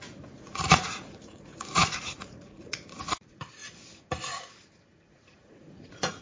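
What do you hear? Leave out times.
Chef's knife chopping fresh dill on a bamboo cutting board.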